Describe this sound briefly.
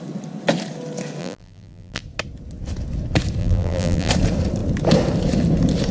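Wood and bamboo campfire crackling, with sharp irregular pops over a low steady rush of flame.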